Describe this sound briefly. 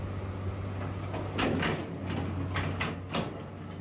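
Cat 345CL excavator's diesel engine idling steadily. Clusters of sharp clicks and knocks sound over it several times.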